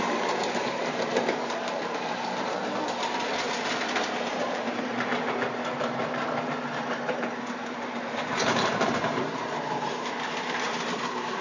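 Lionel 232 Alco O-gauge toy diesel locomotive running on tinplate three-rail track: its electric motor whirs with a steady hum while the wheels clatter rapidly over the rail joints. The sound swells briefly about eight and a half seconds in.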